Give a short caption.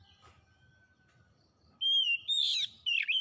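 Oriental magpie-robin singing.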